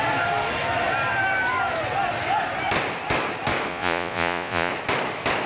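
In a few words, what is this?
firecrackers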